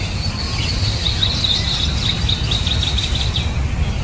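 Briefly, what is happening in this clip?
Flowing stream ambience.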